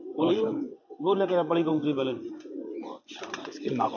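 Domestic pigeons cooing in low, repeated bouts, with a short spell of rustling near the end.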